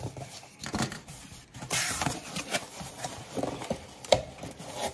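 A cardboard shipping box being opened by hand: its flaps scrape, rustle and flex as they are folded back, with a few light knocks.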